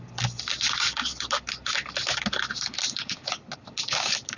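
A 2013 Panini Playbook football card pack being cut and torn open by hand: a quick, irregular run of small crackles and clicks from its wrapping and card stock.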